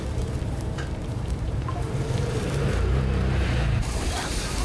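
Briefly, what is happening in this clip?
Batter sizzling on a hot cast-iron bungeoppang (fish-shaped pastry) mould as it is poured in.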